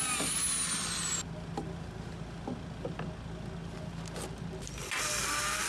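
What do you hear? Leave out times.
Corded electric drill driving screws into timber.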